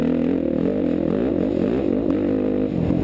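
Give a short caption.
KTM 350 XC-F dirt bike's single-cylinder four-stroke engine running hard, its pitch rising and falling over and over as the throttle is worked through the gears.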